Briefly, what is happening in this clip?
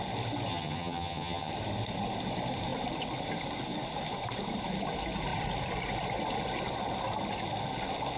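Underwater reef ambience heard through an underwater camera.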